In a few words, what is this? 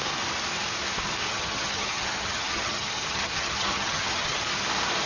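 rain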